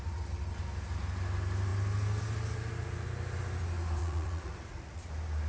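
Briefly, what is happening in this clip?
Scania V8 diesel truck engine with an open-pipe exhaust, heard from the cab as it pulls under load.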